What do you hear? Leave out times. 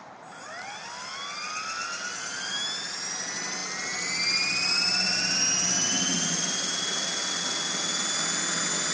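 CopterX 500 electric RC helicopter's brushless motor and rotor spooling up.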